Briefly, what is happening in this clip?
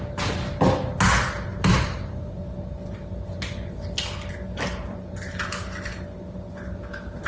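Eggs being tapped and cracked on the rim of a mixing bowl: sharp knocks in small clusters.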